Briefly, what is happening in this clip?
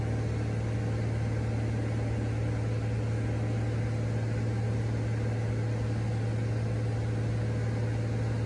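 Cabin drone of a 1958 Cessna 182 Skylane's six-cylinder engine and propeller in steady cruise flight. A strong, unchanging low hum runs under a constant rush of air and engine noise.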